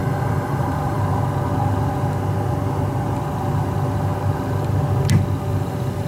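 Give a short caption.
Boeing 737 jet airliner's CFM56 engines running at idle while taxiing, a steady hum and whine.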